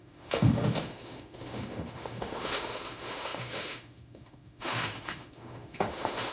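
Close-miked eating: chewing fries and burgers, with the crinkle and rustle of paper wrappers and a cardboard Happy Meal box being handled. Two sharp, louder handling noises stand out, about half a second in and about four and a half seconds in.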